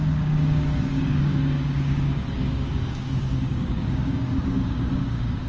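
Federal Signal 2001-SRNB outdoor warning siren winding down: a low drone slowly falling in pitch.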